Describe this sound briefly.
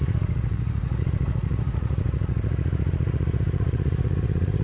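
Triumph Speed Twin 1200's parallel-twin engine running steadily at low revs.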